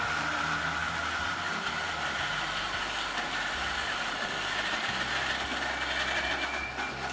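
Electric mixer grinder (mixie) grinding pressure-cooked minced meat and soaked chana dal into a paste. After a short pulse at the start, the motor runs steadily for about seven and a half seconds, then stops near the end.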